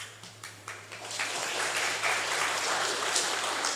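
An audience applauding, with many hands clapping; the applause swells about a second in and carries on strongly.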